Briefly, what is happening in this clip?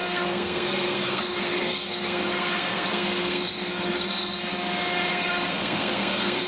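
CNC router spindle cutting a circular pocket in birch plywood with a solid-carbide spiral flute plunge bit, while a dust-collection hose sucks up the chips at the bit. The cutting noise is steady.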